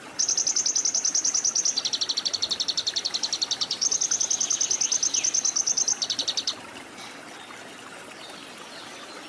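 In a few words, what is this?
songbird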